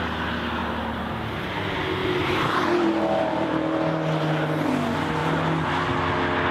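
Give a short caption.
Tuned BMW M3 E90's V8 through a custom exhaust, revving hard as it climbs through the gears: pitch sweeps up again and again, dropping back at each shift, as the car drives past on the track.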